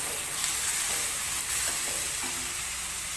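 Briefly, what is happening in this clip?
Onion-tomato masala with freshly added salt, turmeric and red chilli powder sizzling in mustard oil in a kadhai, stirred with a wooden spatula that scrapes and taps the pan.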